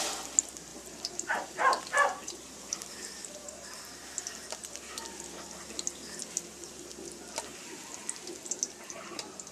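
Cheese sticks shallow-frying in hot oil in a pan, sizzling with scattered small pops and crackles. A brief voice is heard about a second in.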